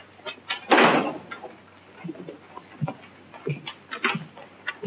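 A wooden door opening about a second in, the loudest sound, followed by scattered light knocks and clicks, over a low steady hum from the old film soundtrack.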